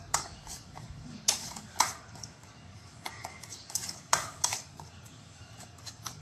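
Metal spoon stirring a thin liquid dressing in a ceramic bowl, clinking lightly and irregularly against the bowl's sides and bottom, with a few louder knocks.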